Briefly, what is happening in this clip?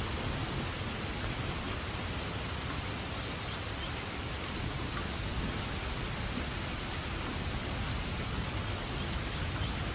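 Steady rain falling: an even hiss with scattered drops ticking.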